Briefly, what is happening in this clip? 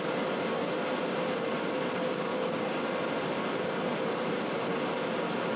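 Steady hum and hiss of a blower running, with a faint steady mid-pitched tone and no hammer blows.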